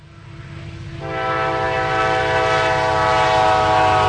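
Diesel freight locomotives' air horn sounding one long, loud chord of several notes from about a second in until the end, over the low, pulsing rumble of the locomotive engines; the sound fades up from silence at the very start. The horn is sounded for a road grade crossing.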